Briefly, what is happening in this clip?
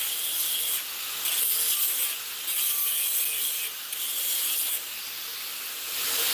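Handheld angle grinder deburring the edges of a freshly machined metal spacer ring, the disc grinding in a run of passes that swell and ease in loudness.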